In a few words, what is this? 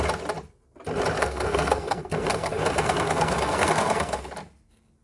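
sewing machine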